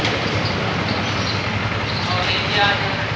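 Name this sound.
motorcycle engine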